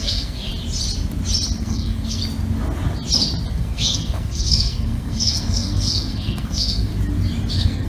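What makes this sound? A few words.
bird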